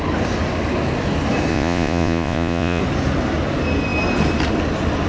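Steady city street ambience: a low traffic rumble with a faint murmur of voices.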